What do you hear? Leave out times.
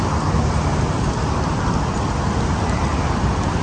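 Steady outdoor ambience.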